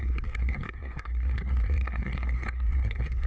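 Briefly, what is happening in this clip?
Wind buffeting the microphone of a handlebar-mounted camera on a mountain bike riding down a dirt trail: a heavy, steady rumble mixed with tyre and frame rattle.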